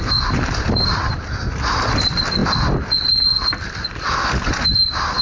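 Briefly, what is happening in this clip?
Mountain bike descending a dirt forest trail at speed: a rough rumble and rattle of tyres and bike over the ground, with wind buffeting the helmet camera. A thin, high squeal cuts in and out several times, the sound of the disc brakes squealing as the rider brakes.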